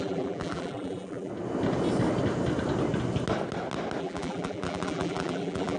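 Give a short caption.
Aerial fireworks display.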